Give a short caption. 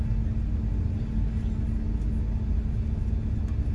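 Airbus A380 cabin noise heard from an upper-deck economy seat: a steady, deep drone of engines and airflow with two low hums held throughout.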